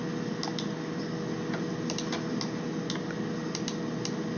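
Sharp, irregular clicks of a computer keyboard and mouse, about a dozen in a few seconds, over a steady low hum.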